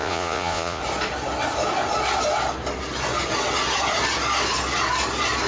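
A wire whisk beating thick white sauce in a nonstick frying pan: a steady, rhythmic scraping and clicking of the wires against the pan, about three or four strokes a second, with one sharper click near the end.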